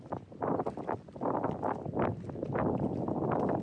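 Waterfront ambience: wind buffeting the microphone in uneven gusts, with the sound of water moving, rising and falling in irregular surges.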